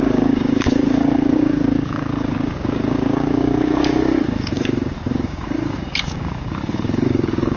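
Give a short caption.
Dirt bike engine ridden on a trail.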